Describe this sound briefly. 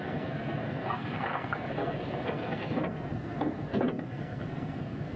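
Car engine running steadily, with scattered clicks and knocks.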